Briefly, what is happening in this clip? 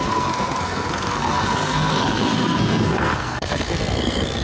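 Vintage two-stroke Vespa scooters running on the move, engine noise mixed with wind and road noise.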